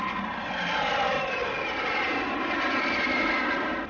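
Hawker Hunter jet fighter's Rolls-Royce Avon turbojet running at high power on takeoff: a loud, steady jet noise with a whine that slowly falls in pitch.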